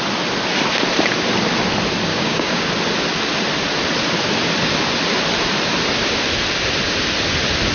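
Steady rushing of flowing creek water, with a few light clicks about a half to two seconds in as the spinning reel is handled.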